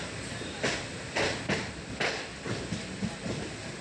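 Passenger train wheels clattering over rail joints, a quick uneven run of sharp metallic clacks over the steady rumble of the moving coach.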